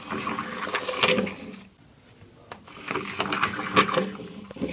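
Plastic toy car's wheels rolling across a tabletop as it is pushed by hand, in two runs with a short pause between them.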